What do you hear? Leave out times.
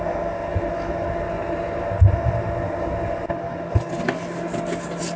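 Hands handling a Dell Chromebook and the camera.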